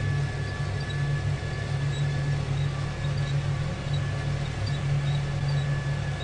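Tractor engine running steadily under load, pulling a disc harrow through corn stubble, heard from inside the cab, with a thin steady high whine over the low drone.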